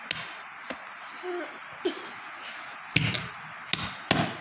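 Hands slapping and knocking on a plastic hotpot (insulated roti container): irregular thumps and taps, the heaviest coming about three seconds in and again just after four seconds.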